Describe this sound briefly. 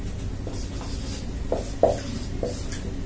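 Marker pen scratching and squeaking on a whiteboard in short strokes while zigzag resistor symbols are drawn.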